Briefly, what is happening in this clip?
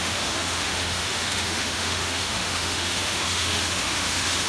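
Steady rushing hiss, like running water or air, over a low steady hum.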